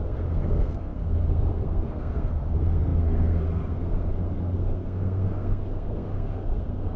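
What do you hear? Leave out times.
Kawasaki Ninja 1000SX's inline-four engine running steadily while cruising at around 30 mph, with wind rushing over the helmet camera's microphone.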